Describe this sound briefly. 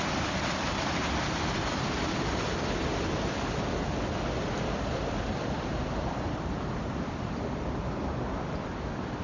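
Water rushing over a low weir at a canal sluice.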